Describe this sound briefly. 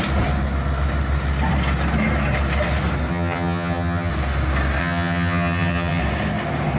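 A Cat 305.5E mini excavator's diesel engine running steadily as the machine works.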